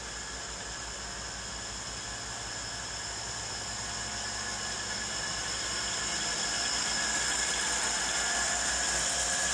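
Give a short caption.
Diesel multiple unit pulling away from a station platform, its underfloor diesel engines working under power.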